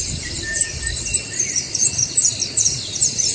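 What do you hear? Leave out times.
Many birds chirping and calling together, a dense run of high chirps over lower, slurred whistled notes.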